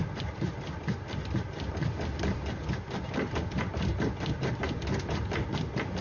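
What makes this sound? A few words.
drain valve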